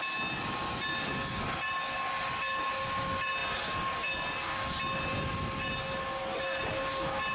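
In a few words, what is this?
steam locomotive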